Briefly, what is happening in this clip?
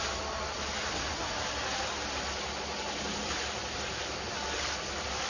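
Motorboat under way: a steady low engine rumble under rushing water, with wind buffeting the microphone.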